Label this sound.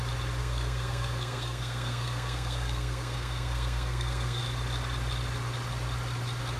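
motor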